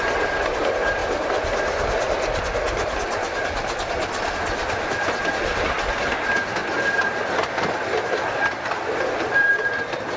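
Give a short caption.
A 15-inch gauge live steam miniature train running along, with a steady rumble and clickety-clack from the wheels on the track.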